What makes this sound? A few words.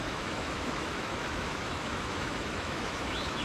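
rushing water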